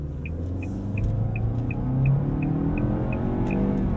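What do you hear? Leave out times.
2024 Nissan Altima's 2.5-litre naturally aspirated four-cylinder pulling hard under acceleration through its CVT, heard inside the cabin.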